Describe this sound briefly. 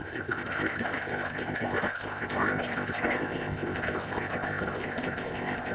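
Scuba diver's exhaled air bubbling out of the regulator underwater, in long spells of bubbling broken by quieter gaps between breaths.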